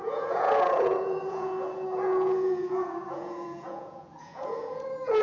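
Dogs howling: long howls that slide down in pitch and settle into a held note, several voices overlapping, with a fresh howl starting about five seconds in.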